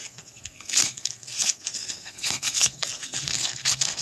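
A sheet of paper crinkling and tearing as it is cut with the small cutter blade of folding trauma shears, with three sharp clicks spread across the few seconds.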